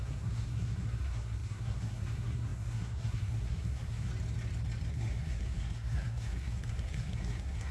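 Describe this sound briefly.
1987 Chevrolet K10 pickup's engine idling steadily, running again after a head-gasket replacement.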